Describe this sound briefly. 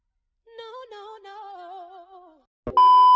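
A high-pitched singing voice in two short wavering phrases.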